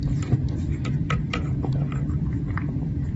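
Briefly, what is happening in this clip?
Cat eating wet food loudly from a metal bowl: a continuous run of small wet chewing clicks and smacks, over a steady low hum.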